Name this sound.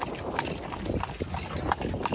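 horse hooves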